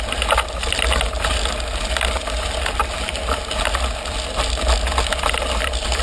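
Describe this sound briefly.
Mountain bike tyres rolling over a loose gravel road, stones crunching and popping under them with many sharp clicks, over a steady low rumble.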